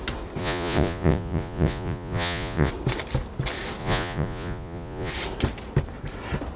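Hands pressing and patting pastry dough out into a pie crust on parchment paper: soft, irregular taps with the paper rustling and sliding on the counter.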